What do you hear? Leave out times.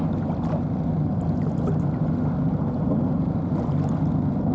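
Steady low motor hum, with faint scattered clicks and ticks over it.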